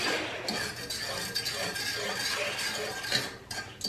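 A utensil stirring sugar and water in a metal saucepan on the stove, with soft scraping and light clinks against the pot as the sugar dissolves into syrup.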